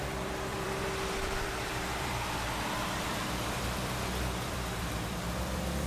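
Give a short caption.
Ferrari 458's V8 engine running at low revs as the car rolls slowly past close by, a steady low rumble.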